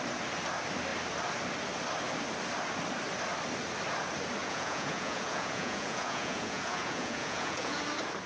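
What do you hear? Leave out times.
A 1981 Bobst SP 102 E flatbed die-cutting press running in production, making a loud, steady mechanical din as its gripper bars deliver cut sheets onto the pallet.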